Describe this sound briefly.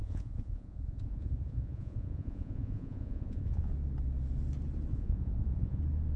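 Steady low rumble of a car being driven on city streets: engine and tyre noise.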